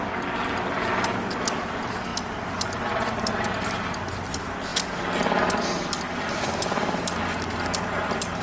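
Ford police SUV's engine idling steadily, its hum growing a little stronger near the end, with footsteps on asphalt ticking about twice a second.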